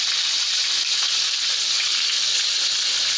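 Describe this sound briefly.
Pieces of marinated fish deep-frying in hot oil in a wok, giving a loud, steady sizzle.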